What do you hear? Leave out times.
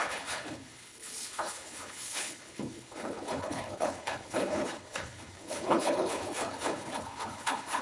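Wood River chisel plane scraping dried glue squeeze-out off a glued-up wood panel.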